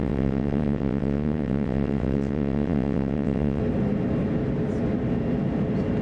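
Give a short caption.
Steady cabin drone inside an Airbus A350-900 taxiing: its Rolls-Royce Trent XWB engines at taxi power and the cabin air system, with a steady hum tone over the low rumble.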